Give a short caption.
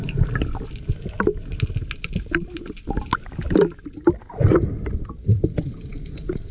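Sea water sloshing and gurgling around a swimming diver, with many irregular splashes and knocks.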